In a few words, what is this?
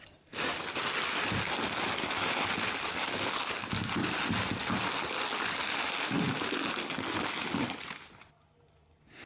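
wrapping paper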